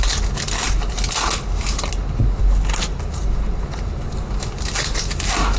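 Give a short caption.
Plastic trading-card pack wrappers crinkling and tearing open, with cards being handled and slid, making a scatter of short crackles and rustles.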